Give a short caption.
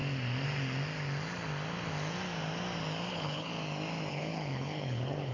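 Super Farm class pulling tractor's diesel engine running hard at high revs under load, its pitch wavering up and down.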